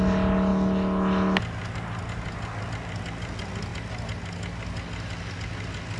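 Model aircraft engine running steadily at a high, even pitch, then dropping suddenly to a quieter, lower running about a second in.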